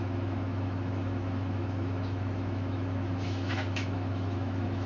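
A steady low hum with two brief scraping rustles about three and a half to four seconds in, as a thin styrene plastic strip is handled and flexed.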